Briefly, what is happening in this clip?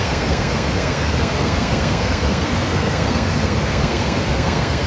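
Wide curtain waterfall pouring over a rock ledge into a foaming pool: a steady, even rush of falling water.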